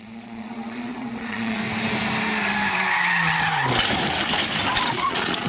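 Rally car approaching at speed, its engine note rising in loudness, then dropping in pitch about three seconds in. Half a second later comes a sudden loud rush of crashing and clattering debris as the car leaves the road into the dirt, which dies away near the end.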